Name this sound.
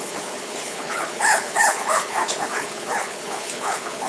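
puppy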